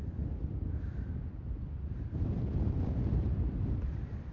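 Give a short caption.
Wind buffeting the microphone.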